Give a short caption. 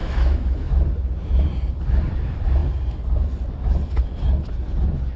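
Wind buffeting the microphone in gusts, over the wash of the sea around a small boat.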